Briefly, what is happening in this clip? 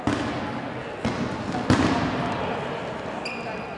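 Dodgeballs bouncing and thudding on a hardwood gym floor at irregular intervals, over a background of players' chatter in a large, echoing gym.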